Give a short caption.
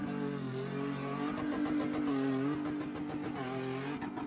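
Pickup truck engine revving hard through open exhaust headers. Its pitch rises and falls several times as the throttle is worked.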